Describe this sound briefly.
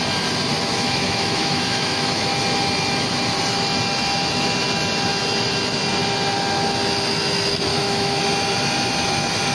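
CNC wood router with a multi-spindle drilling block and saw, running: a steady machine whine and hiss with several held tones.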